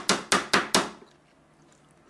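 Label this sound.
marrow bone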